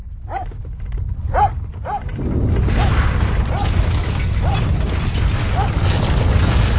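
Earthquake: a deep rumble that swells and becomes loud and heavy about two seconds in, with objects rattling. A dog barks repeatedly through it.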